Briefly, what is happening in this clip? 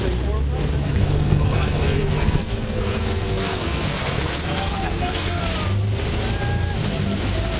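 Speedboat engine running under power over rough river water, with rushing water and wind buffeting the microphone.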